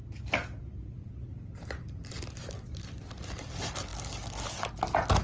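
Unboxing handling: the lid of a small cardboard box is lifted off with a click, then white paper wrapping rustles and crinkles as a handheld tyre inflator is drawn out of the box, with a sharp knock from the handling just before the end.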